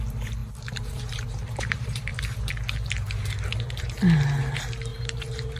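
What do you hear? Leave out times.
Cane Corso puppies eating raw ground meat from a stainless steel feeding pan: wet chewing and smacking with many small, irregular clicks.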